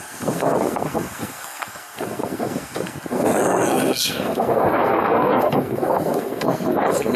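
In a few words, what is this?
wind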